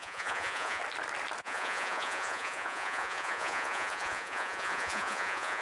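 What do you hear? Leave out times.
Audience applause.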